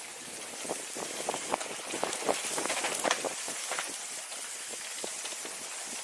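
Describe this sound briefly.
Mountain bike riding fast downhill on a dry dirt trail: tyres rolling over the dirt with frequent sharp rattles and knocks from the bike over bumps, under a steady rush of wind on the helmet camera.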